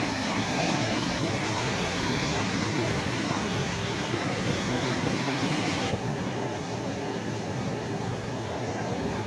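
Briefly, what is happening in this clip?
River water pouring over a weir.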